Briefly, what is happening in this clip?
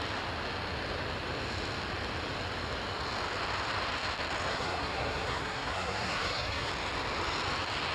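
RS-25 liquid-hydrogen/liquid-oxygen rocket engine firing steadily in mid-burn during a hot-fire test. It makes a continuous deep rushing noise that slowly swells and eases.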